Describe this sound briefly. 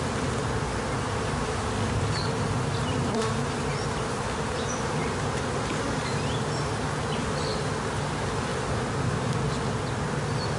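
Steady hum of a honey bee colony buzzing over an open hive box.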